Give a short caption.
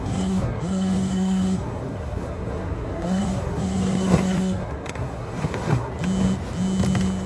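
Street noise with a steady ringing tone that stops and comes back briefly.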